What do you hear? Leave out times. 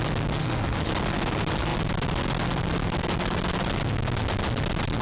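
Loud, steady wind rush and engine noise on a camera mounted on a vehicle travelling at road speed.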